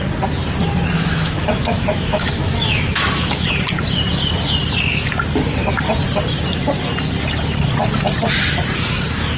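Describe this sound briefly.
Chickens clucking on and off, in short scattered calls.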